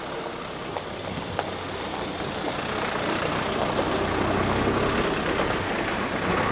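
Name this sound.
vehicle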